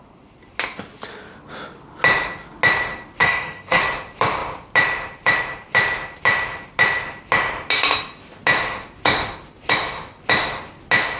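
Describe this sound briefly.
Hand hammer striking a red-hot steel bar on an anvil, drawing out a long taper.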